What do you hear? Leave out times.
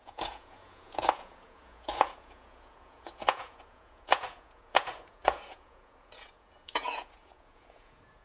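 Chef's knife chopping a green bell pepper on a hard cutting board.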